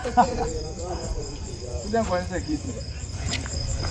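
Crickets chirping steadily, a continuous high trill with evenly repeating pulses, under low talking voices.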